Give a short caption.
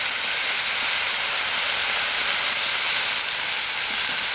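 Vegetables stir-frying in a wok over a wood fire, sizzling steadily.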